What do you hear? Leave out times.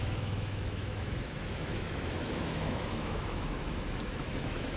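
Street traffic in the rain: a steady hiss of tyres on wet road and rain.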